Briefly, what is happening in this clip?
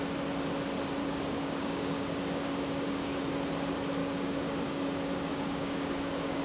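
An engine running at a steady speed: a constant hum with one held pitch.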